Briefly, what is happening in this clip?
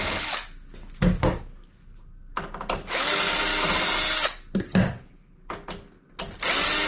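Cordless drill/driver backing out hinge screws from a stainless range-hood door.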